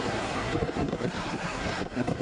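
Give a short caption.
Class 56 diesel-electric locomotive, with its Ruston-Paxman V16 engine running, growing steadily louder as it approaches.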